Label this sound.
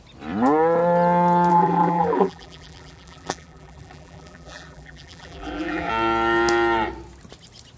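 calf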